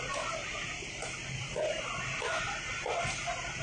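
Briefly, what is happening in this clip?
Large knife cutting tuna on a wooden chopping block.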